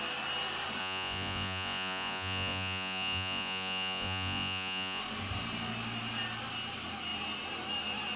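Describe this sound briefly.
Small flybarless fixed-pitch RC helicopter with a Lama V4 rotor head hovering: a steady high whine from its motors and gearing over the rush of the spinning rotors. The pitch wavers slightly as the throttle holds it in the air.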